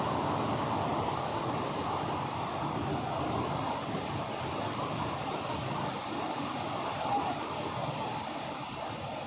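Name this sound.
rain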